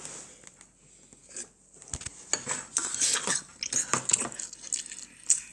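A metal spoon clinking and scraping against a ceramic bowl as rice and canned tuna are scooped up, with a sharp knock about one and a half seconds in, followed by a cluster of close-up eating sounds as a spoonful is taken.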